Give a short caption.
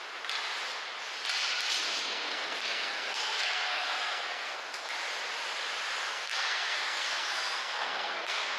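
Ice hockey play: skate blades scraping and hissing across the ice, with a few sharp clacks of sticks and puck now and then.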